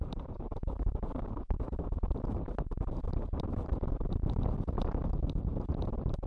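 Mountain bike riding fast down a loose gravel trail, heard from a helmet camera: a continuous low rumble of tyres over stones and wind on the microphone, with many quick sharp ticks and rattles from gravel strikes and the bike.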